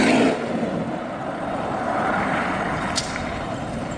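BMW Z4 sports car's engine and road noise as the car drives slowly. It is loud for the first half-second, then settles to a steadier, quieter run.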